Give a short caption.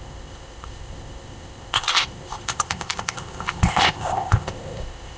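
Scattered sharp clicks, taps and scrapes of a screwdriver working screws out of a small hard-plastic radio-controlled clock case, and of the case being handled and pulled apart.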